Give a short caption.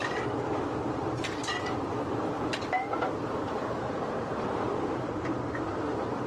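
Steady rushing background noise of a working restaurant kitchen stove, with scattered clinks and scrapes as a metal slotted spatula lifts steamed clams out of an aluminium sauté pan.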